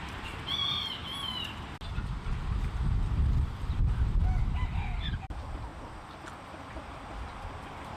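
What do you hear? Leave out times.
Roosters and hens calling, with crowing and clucking.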